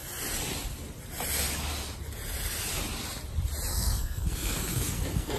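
Leaf rakes scraping through dry leaves and grass in repeated strokes, about one a second.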